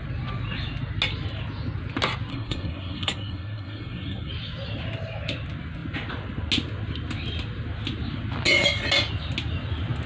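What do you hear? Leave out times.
Metal ladle knocking and clinking against an aluminium cooking pot as it stirs. The sharp knocks are scattered.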